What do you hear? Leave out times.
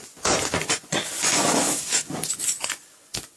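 Handling noise as a USB mouse is plugged into a tablet: scattered small clicks and knocks.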